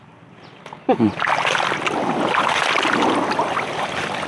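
Water splashing and plants rustling, with many sharp snaps, as water spinach is picked by hand from the water, starting about a second in. A short falling vocal sound comes just before the splashing.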